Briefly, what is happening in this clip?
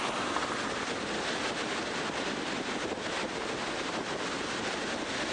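Steady tyre and wind noise of a car driving on a highway bridge approach.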